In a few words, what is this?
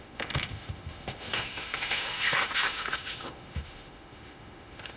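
scissors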